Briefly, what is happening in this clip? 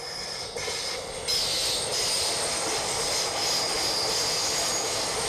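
Keihin-Tohoku Line E233-1000 series electric train arriving.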